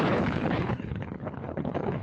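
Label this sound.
wind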